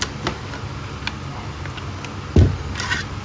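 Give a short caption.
Scattered clicks and light knocks of eyeglass frames being handled and set on a mannequin head.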